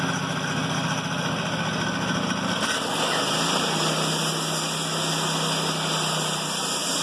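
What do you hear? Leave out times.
Portable sawmill running steadily through an Italian cypress log.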